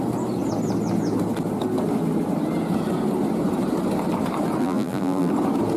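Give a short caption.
Steady rumble of a 7¼-inch gauge miniature railway train running along the track, heard from on board.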